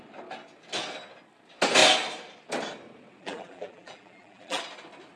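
KRONE Fortima round baler clanking and knocking as a finished bale is ejected: about seven separate knocks, the loudest about one and a half seconds in.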